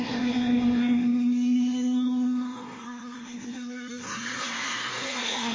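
Construction machinery motor running with a steady hum during a concrete roof pour, dropping in loudness about two and a half seconds in.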